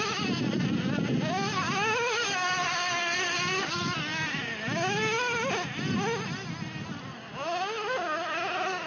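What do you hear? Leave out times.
Radio-controlled truck's motor whining, its pitch rising and falling again and again as the truck speeds up and slows down.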